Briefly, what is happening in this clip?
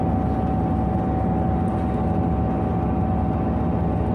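Irisbus Citelis 18 articulated bus's IVECO Cursor 8 diesel engine running at a steady, even pitch.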